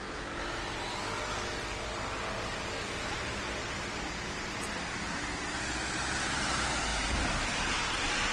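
Street traffic: a steady hum of road noise, with a vehicle passing close and growing loudest about seven and a half seconds in, where there is a brief knock, before easing off.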